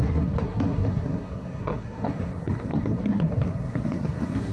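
A fireworks display with aerial shells bursting: about a dozen sharp bangs at uneven intervals, some in quick succession.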